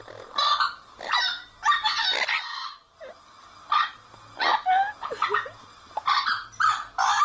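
Orange-winged amazon parrot calling excitedly: a run of short, loud squawks one after another, with a brief pause about two and a half seconds in.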